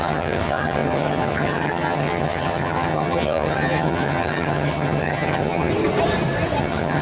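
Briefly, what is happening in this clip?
Spectators chattering around a basketball game, several voices overlapping at a moderate level with no one voice standing out.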